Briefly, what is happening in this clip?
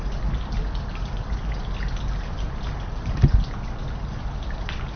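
Light dripping water: many small, scattered drips over a steady low rumble.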